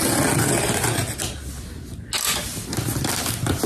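Cardboard box being opened and handled: a scraping, rustling noise for about two seconds, then a few sharp clicks and taps.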